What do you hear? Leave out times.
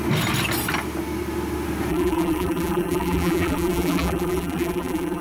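Backhoe loader's diesel engine running steadily while its rear bucket digs into soil.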